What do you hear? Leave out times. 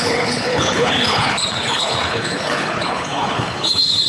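A basketball dribbled on a hardwood gym floor, bounces echoing in a large hall, amid players' voices.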